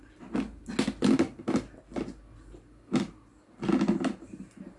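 Hollow plastic knocks and clunks, about eight in a row at uneven intervals, from Tupperware square modular storage containers being handled and stacked against one another.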